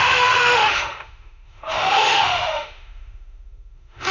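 Elephant trumpeting: loud calls about two seconds apart, each rising and then falling in pitch, with a third call starting near the end, over a low rumble.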